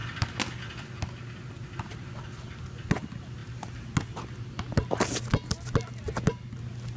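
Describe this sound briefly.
Basketball dribbled on an outdoor court.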